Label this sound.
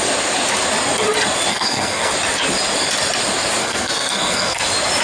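rooster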